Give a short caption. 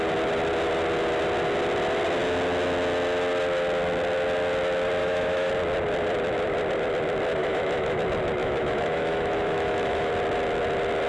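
A Goped gas scooter's small engine running while riding.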